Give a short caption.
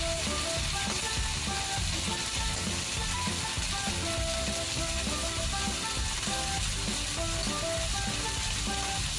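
Pork spare rib chunks sizzling steadily as they fry in oil in a hot pan, being turned with chopsticks. They are browning on high heat, the stage before they turn golden brown.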